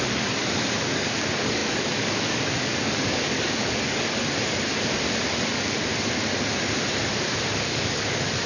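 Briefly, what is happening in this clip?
Rushing white water of a mountain stream, a steady, unbroken sound of flowing water.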